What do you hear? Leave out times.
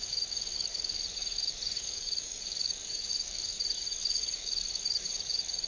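Chorus of singing insects: a steady, high-pitched trilling, with a rapidly pulsing trill layered under an even higher continuous one, going on without a break.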